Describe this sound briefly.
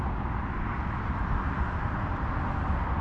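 Steady outdoor background roar with a low rumble underneath; no single event stands out.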